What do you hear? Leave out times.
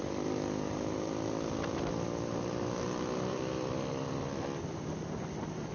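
Bajaj Pulsar 220's single-cylinder engine accelerating through the gears.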